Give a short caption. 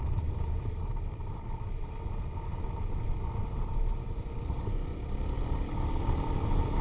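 Motorcycle engine running while the bike is ridden along a dirt road, its pitch rising and falling a few times with the throttle.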